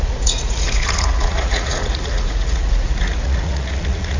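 Turkish coffee poured in two thin streams from metal cezves into a double-walled glass cup, a soft splashing trickle starting about half a second in. A low steady hum lies beneath it.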